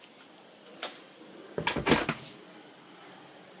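A motorhome's interior door being handled: a click about a second in, then a quick loud run of knocks and rattles about two seconds in.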